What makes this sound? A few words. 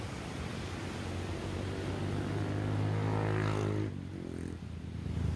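vehicle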